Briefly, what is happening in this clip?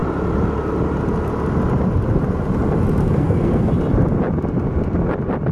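Wind buffeting the microphone of a moving two-wheeler: a loud, steady rumble, with the vehicle's running and road noise beneath it.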